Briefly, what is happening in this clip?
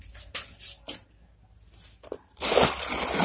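Cardboard shipping box being torn open by hand.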